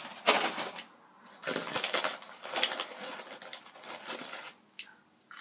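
Crunchy snack chips (Funyuns) being bitten and chewed close to the microphone: irregular crackling crunches that die away about five seconds in.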